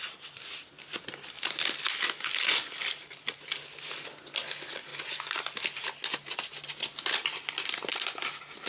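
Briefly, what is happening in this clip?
Christmas wrapping paper being torn and crinkled by hand as a gift is unwrapped, in irregular rips and rustles.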